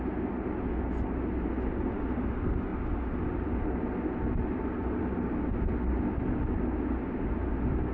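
Steady background rumble and hiss with a few faint clicks.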